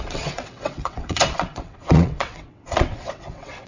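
Knife blade scraping and clicking down the inside wall of a plastic tub, prying a cured block of beeswax loose from the plastic, with two louder knocks about two and three seconds in.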